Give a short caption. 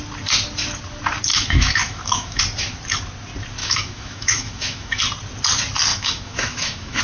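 Close-up eating sounds: chewing and lip smacking on rice and carp curry, a steady irregular run of short wet clicks.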